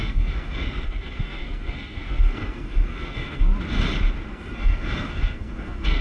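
Wind buffeting the microphone in uneven gusts, a heavy low rumble with bursts of hiss.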